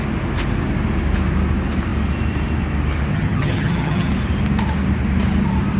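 Steady low outdoor rumble picked up by a handheld phone carried along at walking pace, with faint footsteps on a dirt path. A short high chirp sounds about three and a half seconds in.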